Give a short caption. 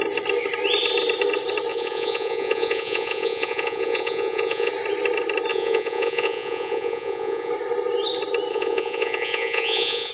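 Several small birds calling at once, a mix of chirps, trills and whistles.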